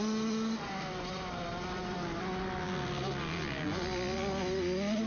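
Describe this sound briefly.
Honda CR85 two-stroke dirt bike engine running hard on a motocross track, revs held high with brief dips.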